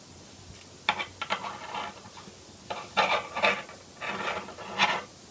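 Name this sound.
plastic toy pieces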